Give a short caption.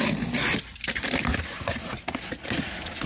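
Handling noise from unpacking toys: cardboard and plastic packaging rustling and scraping, with scattered light clicks and knocks.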